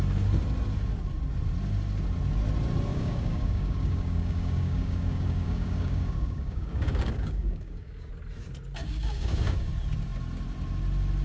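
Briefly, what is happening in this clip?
Off-road 4x4's engine working under load in clay ruts, rising and falling in revs as the vehicle pushes through with its diff locks engaged.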